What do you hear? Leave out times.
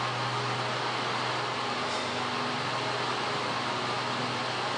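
Textile mill machinery running: a loud, steady mechanical noise of spinning frames with a low hum. It is broken by three abrupt cuts, and after the last one a steadier low tone comes in.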